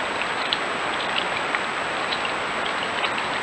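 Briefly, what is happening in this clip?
European badger feeding at a log.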